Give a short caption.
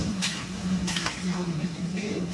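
Pasta and vegetables sizzling in a large wok while a long metal spatula stirs and tosses them.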